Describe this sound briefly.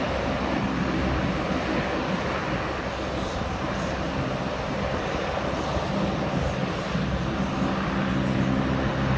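Four-engine turboprop airtanker of the C-130 Hercules type taxiing, its engines and propellers running in a steady drone with several steady low tones.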